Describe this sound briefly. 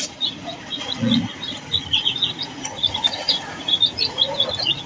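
A flock of young chicks peeping: a steady stream of short, high chirps overlapping one another.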